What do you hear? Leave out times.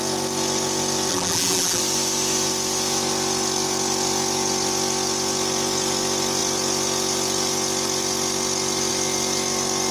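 Stainless-steel pancake-making machine running: its motor and drive wheel make a steady mechanical hum, with a hiss above it.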